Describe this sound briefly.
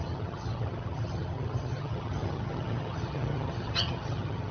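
Barn swallows chirping softly in short scattered calls.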